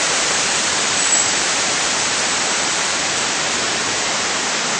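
Steady, even hiss with no changes in level, and one tiny high tick about a second in.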